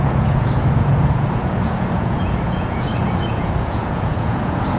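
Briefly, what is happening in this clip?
Outdoor ambience: a steady low hum under a constant rush of noise, with small birds chirping now and then.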